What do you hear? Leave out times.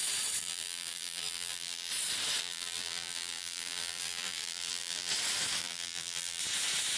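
Stick-welding arc from a homemade single-transistor inverter welder burning a 2 mm electrode on steel.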